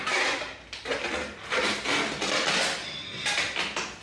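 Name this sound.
balloon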